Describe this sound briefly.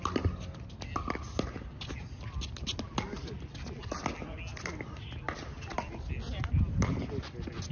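Pickleball paddles hitting a hard plastic ball in rallies: sharp pocks at irregular intervals, with faint voices behind them.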